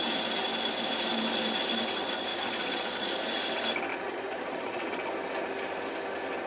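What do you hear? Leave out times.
Raglan 5-inch lathe screwcutting a thread in a rusty steel tube.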